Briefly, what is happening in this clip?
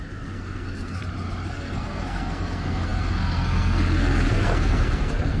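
A motor vehicle's engine running with a low rumble, growing steadily louder.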